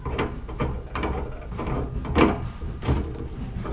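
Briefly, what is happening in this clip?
Large steel threaded screw being turned by hand through a freshly welded nut on a bottle jack's ram.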